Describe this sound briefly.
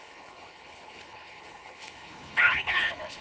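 Steady rush of river water flowing over rocky rapids below a footbridge.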